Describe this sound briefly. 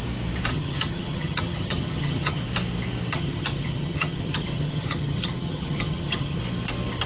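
Antique Black Forest eight-day train-style cuckoo clock ticking steadily, its ticks evenly spaced over a low, steady hum.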